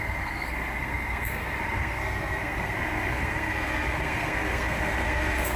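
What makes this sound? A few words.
passenger train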